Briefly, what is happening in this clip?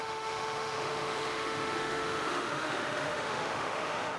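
Heavy logging truck's diesel engine running as the loaded truck passes close by.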